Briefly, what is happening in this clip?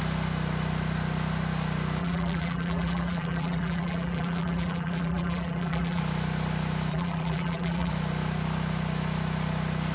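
Honda single-cylinder engine on a pressure washer running steadily.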